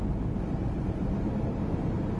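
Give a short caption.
Steady low rumble of a car's cabin, from the engine and surrounding traffic, while the car stands still.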